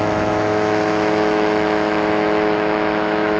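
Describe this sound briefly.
Nirvana Instinct RC plane's motor and propeller running at a nearly steady pitch, heard from the camera on board, with wind noise; the pitch shifts slightly now and then.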